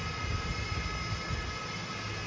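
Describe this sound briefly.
Electric motor and gear drivetrain of a radio-controlled scale crawler whining at a steady pitch over an uneven low rumble.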